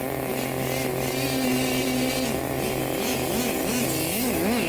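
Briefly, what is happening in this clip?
Small nitro glow engine of an RC monster truck running and being revved over and over, its pitch rising and falling in quick sweeps over a steady drone.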